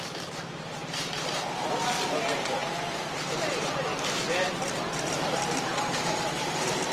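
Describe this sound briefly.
Indistinct chatter of several people over a steady low drone of street traffic.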